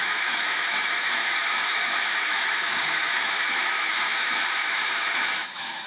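Durango & Silverton K-28 class 2-8-2 steam locomotive No. 473 venting steam in a loud, steady hiss for about five seconds, which stops near the end and gives way to rhythmic chuffing.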